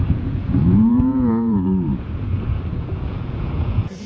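Wind rushing over the microphone and snowboards sliding on packed snow, with one drawn-out vocal yell about a second in that rises and falls in pitch.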